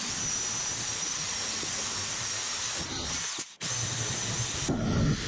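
Handheld power shear cutting aluminum sheet along a marked line: a steady motor whine with a thin high tone. It cuts out for a moment just under three and a half seconds in and starts again.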